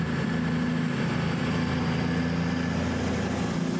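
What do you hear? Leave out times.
Diesel train engine running steadily at a low, even note.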